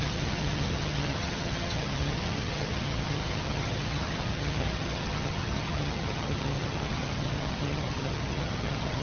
Talmastraat, Amsterdam, Nederland - Parkieten/ Parakeets
(description in English below)
Deze wijk zit zomers vol parkieten. Ze zitten in de bomen en bewegen zich in een grote groep van de ene naar de andere boom. De straat wordt een soort landingsbaan waarop de parkieten in een razend tempo opstijgen en voorbij zoeven.
In the summer this neighbourhood is full of parakeets. They sit in the trees and move in large groups from one tree to another. This street is used as a runway in which the parakeets pace off in high speed.